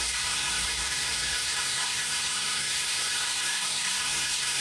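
Garden fountain water jetting and falling in a steady hiss, with a steady mechanical hum under it.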